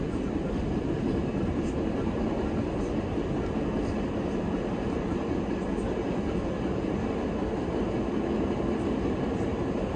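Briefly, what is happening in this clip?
Budd R32 subway car running at speed, heard from inside the car: a steady rumble of wheels on rail and motors, with a few sharp clicks here and there.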